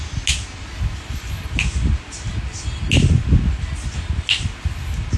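Four sharp clicks, evenly spaced about a second and a half apart, over a low uneven rumble.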